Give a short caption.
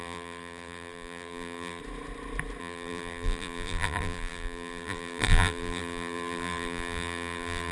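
KTM 690's single-cylinder engine running steadily while the motorcycle climbs a rocky trail.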